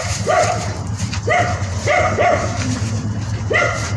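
Dog barking off-screen: six short barks at uneven intervals.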